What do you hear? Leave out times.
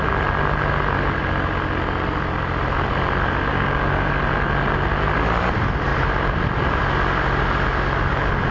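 Paramotor's two-stroke engine and propeller running in flight, the pitch dropping and climbing again in slow swells as the throttle is eased and opened, over a steady high whine and rushing air.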